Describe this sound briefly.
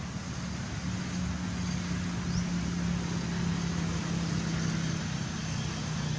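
Steady low hum over a constant background hiss.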